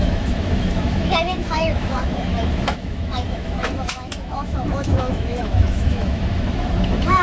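Steady low rumble of a GO Transit commuter train running, heard from inside the coach, with a few sharp clicks. Short high voices break in now and then, most clearly near the end.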